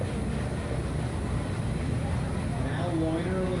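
Steady low rumble and hiss of background noise, with a voice starting to speak about three seconds in.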